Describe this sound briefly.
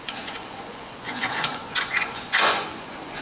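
Steel saw chains clinking against a steel chainsaw bar and its magnetic hooks as they are hung up by hand: scattered light metallic clicks.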